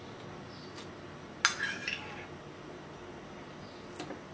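Spoon clinking against a cup and a steel blender jar while soaked basil seeds are spooned into carrot juice: one sharp ringing clink about one and a half seconds in, and a couple of lighter taps near the end.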